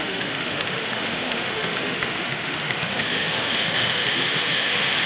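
Miniature 030 steam tank locomotive running on a model railway layout: a steady running noise with small scattered clicks. About three seconds in, a high steady whine joins.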